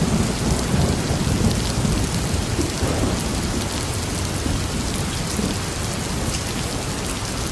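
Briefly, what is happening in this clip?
Steady rain falling, with thunder.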